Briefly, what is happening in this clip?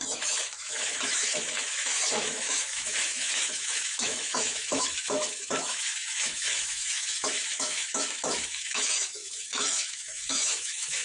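Slotted metal spatula scraping and turning fried rice in a wok.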